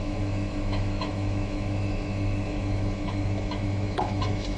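A few faint, irregular clicks and small squirts as tomato ketchup is squeezed out in dots onto a paratha, the sharpest click a little after four seconds, over a steady low hum.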